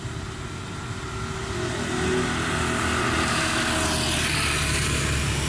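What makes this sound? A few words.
vehicle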